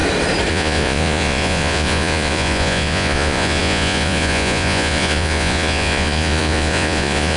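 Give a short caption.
Freight cars (open-top hoppers and gondolas) of a CSX manifest train rolling past at close range, their wheels clattering steadily on the rails.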